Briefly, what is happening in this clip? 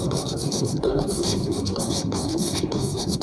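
Chalk writing on a chalkboard: scraping strokes with irregular sharp taps as the chalk strikes the board.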